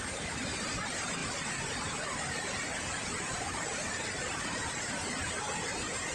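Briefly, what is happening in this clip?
Steady rushing of a rain-swollen river running fast over rocks at its falls, an even hiss of fast water.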